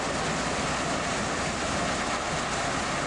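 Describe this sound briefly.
Tractor-driven maize thresher at work: the threshing drum and the tractor's diesel engine run together as a steady, loud machine noise.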